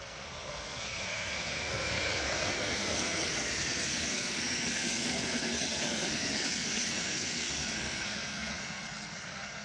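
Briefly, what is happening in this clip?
Intercity passenger train, hauled by an electric locomotive, passing at speed.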